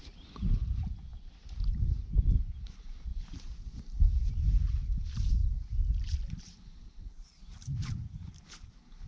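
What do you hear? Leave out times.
Wind gusting on the microphone and waves lapping against the hull of a fishing boat on choppy open water, rising and falling in surges, with scattered light clicks and knocks.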